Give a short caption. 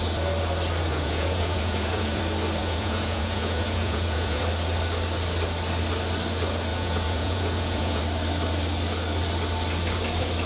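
Robotic milking machine running with its teat cups on a cow: a steady low hum with an even hiss of air over it.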